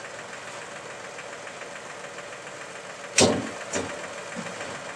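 Escorts 435 tractor's diesel engine idling steadily, driving a hydraulic loader crane. Sharp clanks cut through it as the crane-hung concrete mixer is moved onto the truck: a loud one about three and a half seconds in, a lighter one half a second later, and another near the end.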